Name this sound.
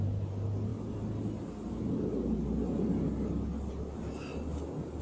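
engine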